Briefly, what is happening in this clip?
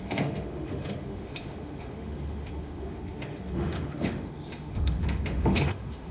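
Irregular metal clicks and rattles of a coil tension spring being hooked onto the frame of a cable pulling machine, with a few louder knocks among them.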